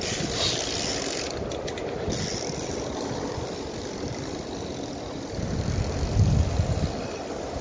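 Trials bicycle rolling past with its freewheel hub clicking and hissing for the first couple of seconds. Low rumbling follows, once around six seconds in and louder at the very end.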